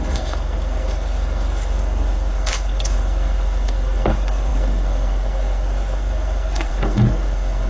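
Hands handling paper and small craft supplies on a tabletop: a few short taps and clicks, the sharpest about a third of the way in and two more later, over a steady low hum.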